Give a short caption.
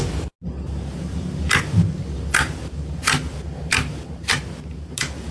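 Hands tearing, kneading and pressing slime: a run of sharp pops and clicks as trapped air pockets burst, with a crackling, tearing texture through the first part while a grainy crunchy slime is pulled apart. Later the pops come more sparsely and evenly.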